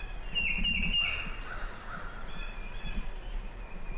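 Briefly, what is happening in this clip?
Wild turkey calls from a strutting gobbler's field.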